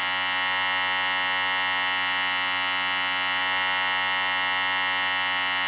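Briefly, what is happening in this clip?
Electric hair clippers running with a steady, unchanging buzz.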